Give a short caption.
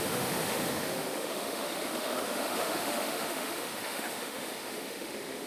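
Ocean surf washing in over the sand.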